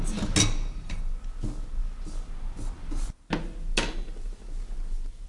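A ceramic bowl handled on a wooden table: a few light knocks and clicks, over a faint low hum.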